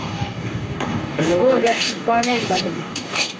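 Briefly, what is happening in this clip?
Heavy chopping knife cutting pork on a wooden log block: irregular sharp chops, with voices talking in the background.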